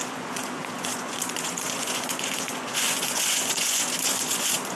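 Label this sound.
cloth book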